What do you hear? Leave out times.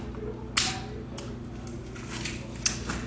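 Scattered small clicks and taps of bicycle parts being handled while the front wheel is fitted into the fork.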